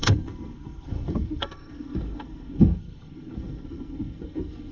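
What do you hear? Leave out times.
Fishing boat's motor running steadily, with a dozen or so sharp knocks over it.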